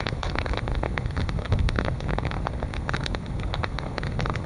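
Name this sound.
campfire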